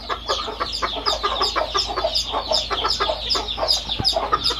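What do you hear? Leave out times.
Old English Game bantams clucking and chattering.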